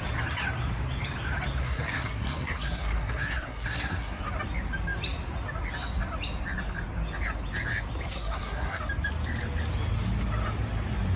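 Lorikeets calling, many short chattering calls scattered irregularly, over a steady low rumble.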